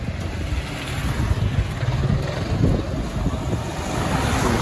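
Street traffic with wind blowing on the microphone: a steady rushing noise with a low rumble.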